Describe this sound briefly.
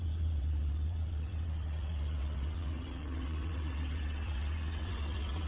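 1991 Isuzu pickup's engine idling steadily with the air conditioning running, a constant low hum.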